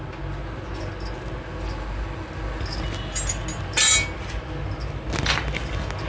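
A few light metallic clinks over a faint steady kitchen background, the loudest about three and a half seconds in.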